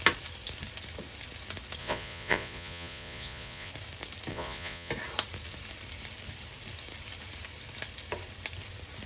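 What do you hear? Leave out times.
Chopped onions sizzling in hot oil in a nonstick frying pan as a wooden spatula stirs them, with a steady hiss and scattered sharp clicks throughout.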